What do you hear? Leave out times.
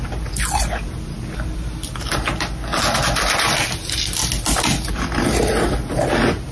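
A person biting into and chewing powdery humidifier freezer frost close to the microphone.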